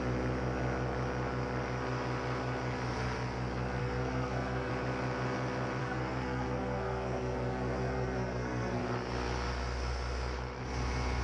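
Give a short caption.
Paramotor engine and propeller running steadily in flight, a loud, even drone whose pitch wavers slightly a few times.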